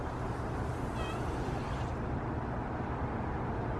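Steady outdoor background hiss over a low hum; the higher part of the hiss dies away about two seconds in. A short, high chirp is heard about a second in.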